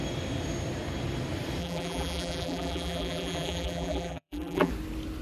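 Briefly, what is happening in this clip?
Aircraft turbine engines running: a loud steady rush with a high whine.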